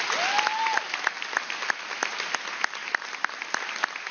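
An audience applauding. A short rising cheer comes about half a second in, and one pair of hands claps loud and close at about three claps a second.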